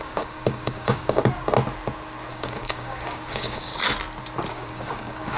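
Hands opening a cardboard phone box and its wrapping: scattered small clicks and scrapes, with a hiss rising into one sharp, louder crack about three and a half seconds in.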